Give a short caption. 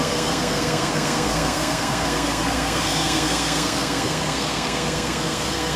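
SS8 electric locomotive hauling passenger coaches past.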